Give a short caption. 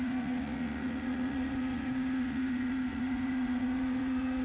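BMW motorcycle engine running hard at high revs on a race track.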